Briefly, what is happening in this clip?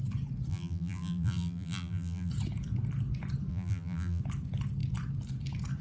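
French bulldog chewing and crunching pieces of apple, a steady run of short wet clicks and crunches.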